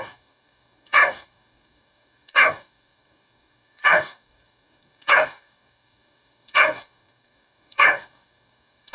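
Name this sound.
dog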